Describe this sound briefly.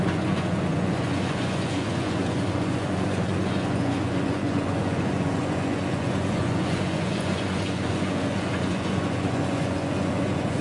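Long-reach demolition excavator running steadily, with a continuous low engine drone over a constant hiss and scattered crackles of breaking concrete and rebar debris.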